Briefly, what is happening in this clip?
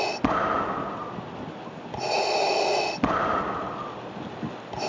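Darth Vader's mechanical respirator breathing.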